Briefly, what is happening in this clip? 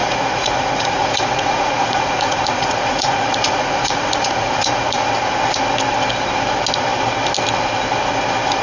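Small sharp clicks and taps of a WE G39 (G36) gas blowback trigger assembly's parts being handled and fitted together by hand, scattered irregularly over a steady background hiss.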